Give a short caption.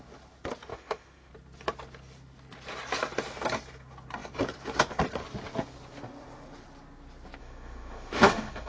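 Foil-wrapped trading card packs being handled on a table: scattered rustles and light clicks.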